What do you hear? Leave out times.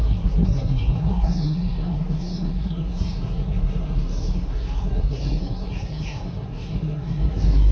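Small birds chirping continuously.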